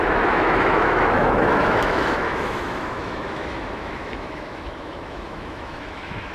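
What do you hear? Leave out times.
A vehicle passing by.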